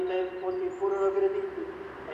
Roncole (PV), Italy - Eucharist celebration and fast cars
The Church of Roncole stands in front of the main street of the valley. The Sunday Eucharist Celebration was amplified through an old loudspeaker on the bell-tower but none was outside. The words of the celebration and of the choirs mixed with the noise of the fast cars on the street create a surrealistic effect. The tension releaases when, at the end of the celebration, people comes out.